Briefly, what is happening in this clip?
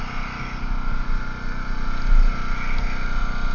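Indistinct voices from people on the boats over a steady hum and low rumbling water and wind noise at the waterline.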